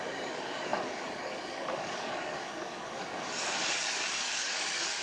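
Great Western tender steam locomotive running along the track with a steady rush of noise. About three and a half seconds in, a loud hiss of steam starts and continues.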